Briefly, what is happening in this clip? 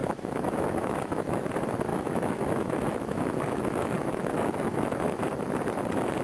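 Wind blowing across the microphone: a steady, even rushing noise with no break.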